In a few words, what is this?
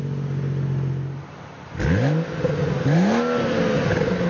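car exhaust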